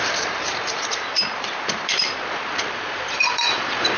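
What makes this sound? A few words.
lathe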